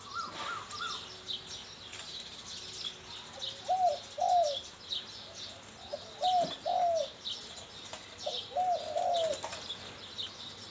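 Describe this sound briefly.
Spotted dove cooing.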